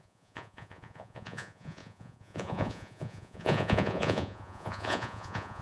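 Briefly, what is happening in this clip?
Irregular knocks and clicks that grow denser.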